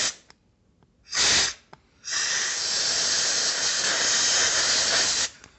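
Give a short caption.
Compressed air blasting from a handheld blow gun whose nozzle is pushed into a small-engine carburetor's passages, clearing out its airways. It comes in short bursts, in quick groups of two to five.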